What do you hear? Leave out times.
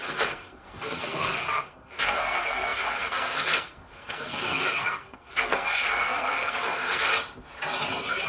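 Long hand plane shaving the edge of a wooden board.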